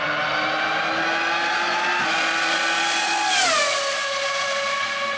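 Racing car engine at high revs, its note climbing slowly, then dropping sharply in pitch as it passes by about three and a half seconds in and holding a steady lower note after.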